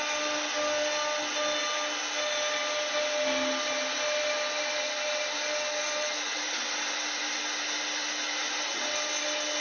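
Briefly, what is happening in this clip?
CNC wood lathe's air-cooled engraving spindle cutting a spiral twist into a turning wooden blank. Several steady whining tones run over a continuous hiss of wood being cut.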